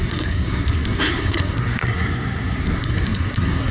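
Scattered light clicks and one sharp snap about two seconds in, over a steady low rumble: plastic trim parts being handled and clicked into place on a truck.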